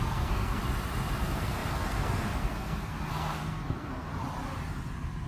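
Road noise inside a moving car's cabin: a steady low rumble of engine and tyres at highway speed. It turns a little quieter and duller about three and a half seconds in.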